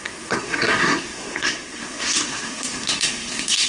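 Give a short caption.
Eating sounds.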